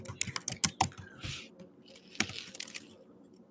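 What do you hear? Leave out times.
Typing on a computer keyboard.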